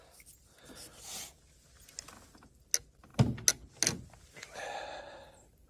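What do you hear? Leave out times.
Knocks, clicks and rattles of a freshly caught white bass being handled and unhooked from its lure in a kayak.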